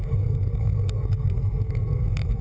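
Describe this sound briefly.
Wind and road rumble on the microphone of a bicycle's handlebar-mounted camera while riding: a steady, heavy low rumble at an even level, with a few faint ticks from the bike.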